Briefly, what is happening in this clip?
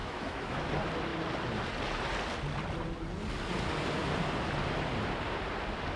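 Small sea waves washing in over sand and rocks.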